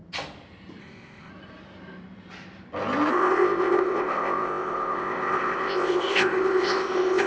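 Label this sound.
notching machine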